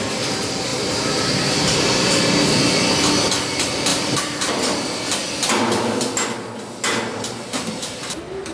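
Street ambience in a metalworking lane: a steady background hum with faint voices, and a cluster of sharp knocks about five and a half to six and a half seconds in, with a few more near the end.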